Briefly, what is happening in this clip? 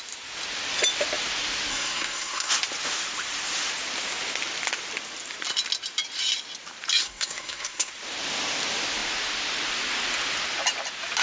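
Camping gear being set up and unpacked by hand: a string of metal and plastic clinks, clicks and knocks from folding tables, a tripod-hung pot and cookware.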